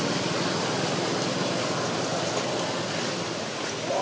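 Steady background noise: an even hiss with no distinct sound standing out.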